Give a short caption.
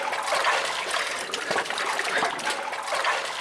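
Swimmers splashing in canal water close by: a steady run of splashes and sloshing.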